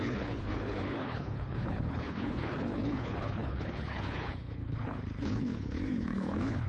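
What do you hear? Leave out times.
Dirt bike engine revving up and backing off over and over while ridden hard, its pitch rising and falling.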